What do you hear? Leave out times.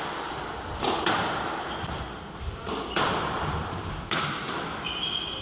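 Squash rally.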